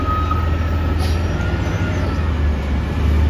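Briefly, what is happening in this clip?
Peterbilt 320 front-loader garbage truck.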